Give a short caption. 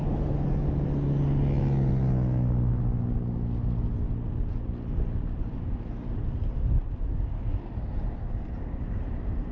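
Steady highway traffic noise with a low rumble.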